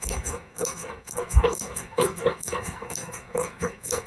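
Tailoring scissors snipping through two layers of fabric, a rapid run of short cuts at about three to four a second.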